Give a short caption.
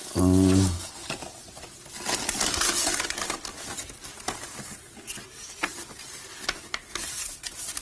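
Metal clanking and jingling as a prison cell door's lock and bolt are worked open.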